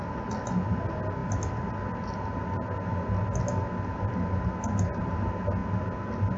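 A few light, sharp clicks, mostly in quick pairs, about a half, one and a half, three and a half and four and a half seconds in, over a steady low hum and a thin steady tone.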